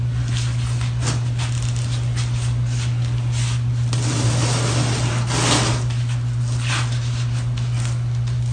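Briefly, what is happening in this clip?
A heavy cedar tabletop being turned over by hand and laid on a steel welding table.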